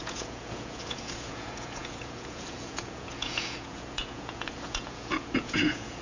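Brake pad and its spring clicking and clinking against a motorcycle brake caliper as they are worked into place by hand: a few faint ticks, then several sharp clicks in the second half, the last in a quick cluster near the end.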